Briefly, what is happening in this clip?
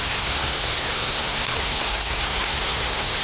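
Steady hiss of rain falling on the forest foliage, with scattered faint drip ticks.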